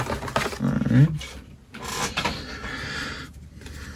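Rustling and scraping of packaging being handled, with one short rising vocal sound, like a grunt, about a second in.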